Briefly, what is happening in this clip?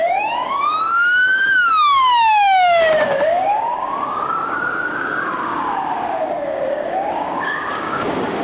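Emergency vehicle siren in a slow wail.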